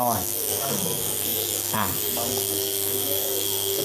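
Tattoo machine running with a steady electric buzz as the needle works on practice skin.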